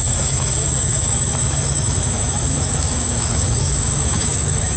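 A steady high-pitched insect drone over a low, even rumble.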